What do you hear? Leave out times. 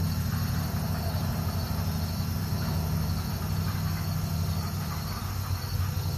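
Crickets chirring steadily in the background over a low, steady hum.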